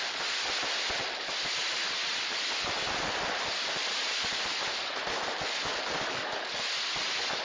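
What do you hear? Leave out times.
A loud fireworks barrage: many shells and small charges going off in quick succession, making a dense, unbroken rattle of bangs and crackles.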